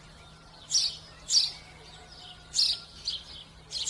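Baby chicks peeping: five short, high-pitched peeps, mostly in pairs, over a faint steady hum.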